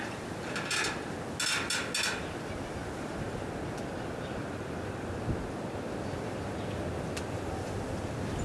Rue de lEtoile, Uccle, Belgique - finally peace 6
22 March 2020, ~10:00